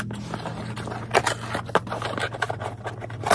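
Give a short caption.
A shipping package being opened by hand: packaging tearing, scraping and crinkling, with many irregular sharp clicks and rustles.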